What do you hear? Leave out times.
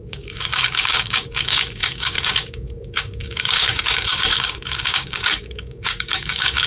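Plastic 3x3 speed cubes being turned fast by hand: quick bursts of clicking, rasping layer turns separated by short pauses.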